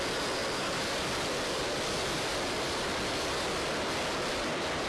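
A vintage IRT Lo-V subway car running through a tunnel, heard from inside the car as a loud, steady rush of wheel and track noise.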